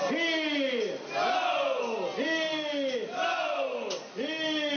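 A crowd shouting a carnival cheer together, a run of loud unison calls about one a second, each rising then falling in pitch.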